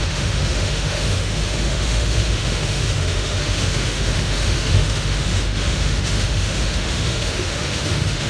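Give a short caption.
Heavy rain drumming on a car's windshield and roof, heard from inside the cabin, a steady dense hiss. A steady low rumble of the moving car sits underneath.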